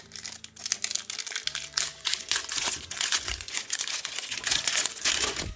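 Cellophane wrap crinkling and crackling as it is peeled and crumpled off a perfume box. The crinkling is densest in the middle and stops shortly before the end.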